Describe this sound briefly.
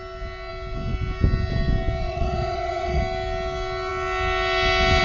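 Oncoming freight train's locomotive horn sounding three long, steady blasts, with short breaks between them, growing steadily louder as the train approaches through the fog. Under the horn, the train's rumble builds as it draws level.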